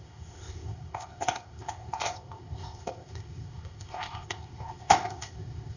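Scattered clicks and knocks from hands handling the box body of a homemade RC truck, closing its lid and turning it over; the loudest knock comes a little over four and a half seconds in.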